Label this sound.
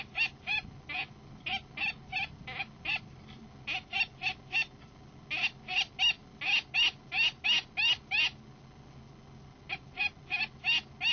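kestrel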